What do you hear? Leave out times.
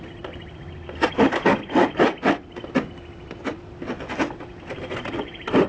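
Sanding an aluminium door panel.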